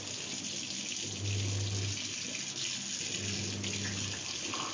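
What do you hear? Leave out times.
Kitchen tap running into a stainless-steel sink, the water splashing over a whole fish being rinsed by hand.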